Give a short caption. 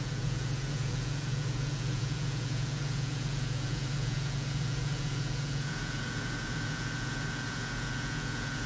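Half-inch Kennametal HARVI III end mill roughing Monel 400 in a CNC mill.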